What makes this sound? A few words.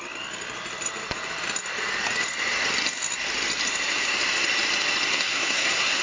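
hand mixer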